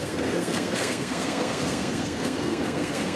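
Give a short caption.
SNCF TGV high-speed trainsets rolling past one after another, the wheels clicking over rail joints and points, with brief high wheel squeals now and then.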